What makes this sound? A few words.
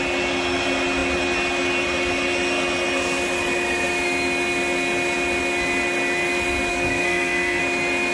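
drywall sander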